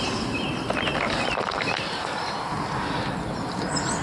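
A clear plastic compartment box of hookbaits being picked up and handled: a short clatter of plastic clicks and rattles between about one and two seconds in, then a single click.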